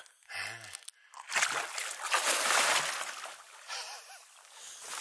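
A big Murray cod, released by hand at the side of the boat, kicks away and splashes the water. The splashing lasts about two seconds, then dies down into sloshing.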